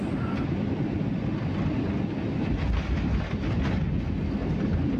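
Passenger airliner rolling out on the runway just after landing, heard from inside the cabin: a loud, steady rumble of engines and wheels on the tarmac. A steady hum rises briefly near the end.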